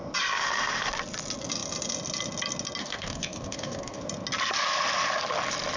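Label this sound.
frying sausages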